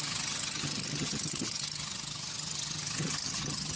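Small engine running steadily with a fast, even knocking beat.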